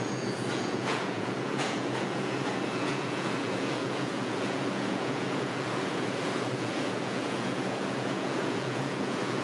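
R142 subway train pulling into an underground station and slowing along the platform: a steady rumble of wheels on rail and motor hum, with two sharp clacks about a half and one and a half seconds in.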